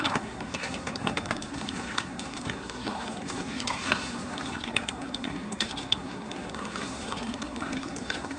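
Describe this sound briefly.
Ninja Specialty Coffee Maker brewing over ice: coffee runs in a thin stream from the brew basket onto ice in a plastic tumbler.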